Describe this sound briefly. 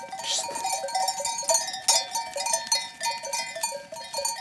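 Many bells on a herd of goats clanking and jingling together as the goats walk.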